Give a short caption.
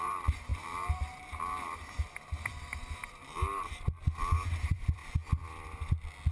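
Small youth dirt bike engine heard from the rider's helmet, its pitch rising and falling again and again as the throttle opens and closes. Wind rumbles on the microphone, and frequent short thuds come from bumps in the track.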